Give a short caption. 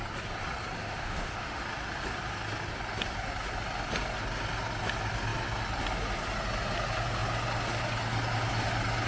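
Steady low hum of a motor vehicle's engine over quiet street ambience, growing gradually louder, with a few faint clicks.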